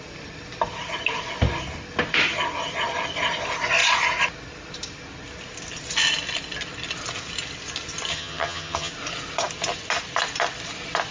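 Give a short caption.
Dried anchovies stir-fried in oil in a nonstick wok over high heat: a wooden spatula and a mesh strainer tap and scrape against the pan many times over a steady sizzle.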